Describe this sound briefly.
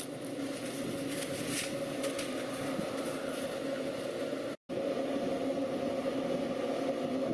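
Steady drone of a farm machine's engine running.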